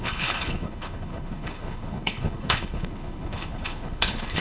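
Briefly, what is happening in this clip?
Small hard plastic parts clicking and scraping against a baking tray and each other as they are picked out and set down.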